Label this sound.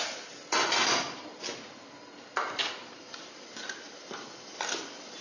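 pouring water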